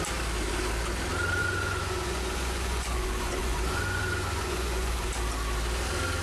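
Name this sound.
car engine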